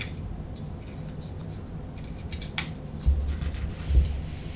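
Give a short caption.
Loose plastic Lego pieces clicking and clattering against each other and the tabletop as a hand sifts through a pile of parts. Scattered sharp clicks.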